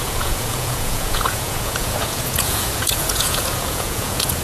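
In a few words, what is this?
chewing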